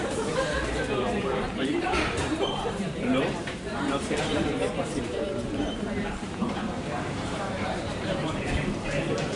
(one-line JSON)
{"title": "Calle Marx, Madrid, España - Faculty cafeteria (dinamic sound)", "date": "2018-11-29 19:15:00", "description": "This audio shows a walk through the faculty cafeteria.\nYou can hear:\n- Footsteps of the corridors before entering the cafeteria.\n- Door sound\n- Bustle of people\n- Laughter\n- Sound of glasses, plates, chairs crawling...\nGear:\nZoom h4n\n- Cristina Ortiz Casillas\n- Erica Arredondo Arosa\n- Daniel Daguerre León\n- Carlos Segura García", "latitude": "40.55", "longitude": "-3.70", "altitude": "724", "timezone": "Europe/Madrid"}